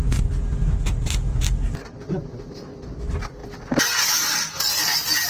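Angle grinder's cut-off disc cutting through a steel pipe, a loud dense hiss of abrasive on metal that starts suddenly about four seconds in. Before it there is a low rumble with scattered sharp clicks.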